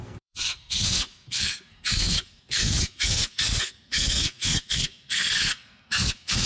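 Compressed-air underbody coating (schutz) gun spraying textured bedliner-type coating into a car's wheel well, triggered in a quick series of short hissing blasts, each a fraction of a second long.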